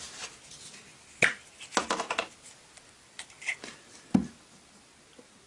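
A Pritt Stick glue stick and a sheet of paper handled on a tabletop: a few light clicks and rustles, then one firmer knock about four seconds in.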